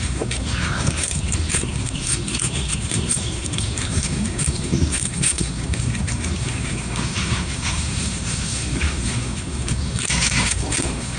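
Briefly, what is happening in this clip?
Guinea pig biting and chewing a carrot stick held out to it: scattered sharp, crisp crunches coming in bunches.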